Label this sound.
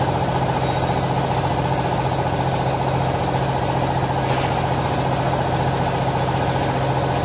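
hydraulic baler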